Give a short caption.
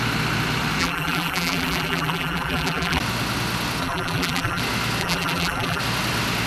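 Engine of heavy tree-service equipment idling steadily with a low hum.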